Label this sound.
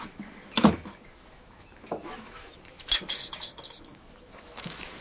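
paper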